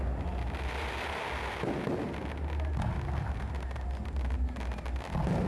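Aerial fireworks shells bursting overhead: four booms about one to two seconds apart, the last near the end the heaviest, with crackling between them.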